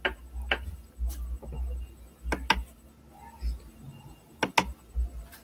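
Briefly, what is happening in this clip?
Scattered sharp clicks at irregular intervals, about a dozen, from computer mouse and keyboard use picked up on an open video-call microphone, over a low rumble that comes and goes.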